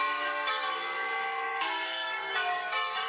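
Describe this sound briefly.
Five Ambrosian-system church bells in D sharp, cast by A. Bianchi, swinging full circle together in a 'distesa' peal, their strikes overlapping in a continuous, loud ringing. The peal calls the faithful to the eve-of-feast mass.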